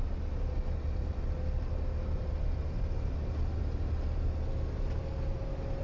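Heavy truck cruising in seventh gear at about 50 km/h, heard inside the cab. The diesel engine and road noise make a loud, even drone, with a steady whine above it.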